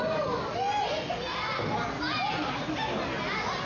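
Ringside spectators calling and shouting at a wrestling match in many overlapping, high-pitched voices, with no single voice clear.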